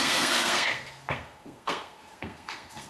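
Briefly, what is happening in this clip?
Dyson V15 Detect cordless stick vacuum running with a steady whoosh.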